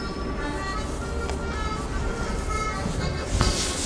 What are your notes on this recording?
sitting outside the entrance to Eurostar / TVG station, Lille. Listening to a busker and peoples luggage.